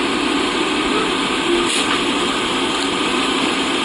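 Steady low background hiss, with one sharp click about two seconds in and a much fainter click about a second later.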